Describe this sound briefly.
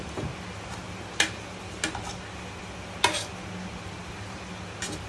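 Metal potato masher knocking and scraping against the sides and base of a pressure cooker while mashing boiled vegetables, in irregular clicks and knocks. A steady low hum runs underneath.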